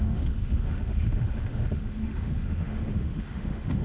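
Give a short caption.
Wind buffeting the microphone and tyre and road noise from a bicycle being ridden: a steady low rumble, with a couple of sharp clicks.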